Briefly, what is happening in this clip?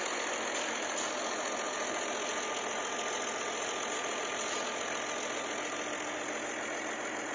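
Mitsubishi Fuso truck diesel engine, used to power a sawmill, running steadily.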